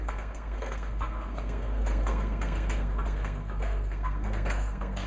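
Gasifier-fired coffee roaster running: a steady low rumble with a scatter of irregular clicks and ticks.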